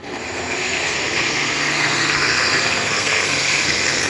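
Lima H0-scale BR218 model diesel locomotive running along the layout track: a steady whirring rush of its small electric motor and wheels, with a faint low hum beneath.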